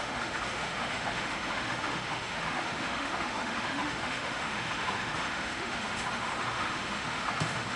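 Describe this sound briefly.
Pot of law-oy vegetable soup simmering, a steady bubbling hiss. Three light clicks come through it.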